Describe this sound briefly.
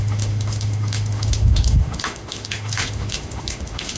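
A homemade PVC hydraulic ram pump model running, giving many quick, irregular clicks and wet ticks from its valves and water, over a steady low hum.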